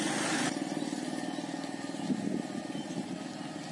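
A motorcycle engine running steadily, with a short hiss in the first moment that cuts off suddenly.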